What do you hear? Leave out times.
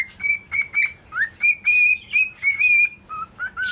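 Cockatiel singing: a long run of short whistled notes, many rising in pitch, with a few harsher raspy bursts mixed in.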